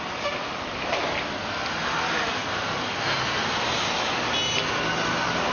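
Street traffic: steady noise of passing cars and trucks, with a brief high-pitched tone about four seconds in.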